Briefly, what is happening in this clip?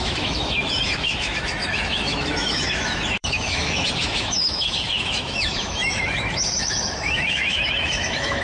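Birds chirping and calling almost without pause, over a steady background noise.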